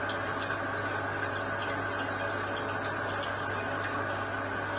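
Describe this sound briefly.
Aquarium air-driven sponge filters and airstone bubbling: a steady stream of air bubbles rising and trickling at the water surface with fine popping ticks, over a constant low hum.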